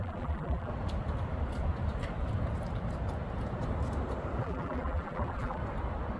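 Steady low outdoor background rumble and hiss, with a few faint ticks.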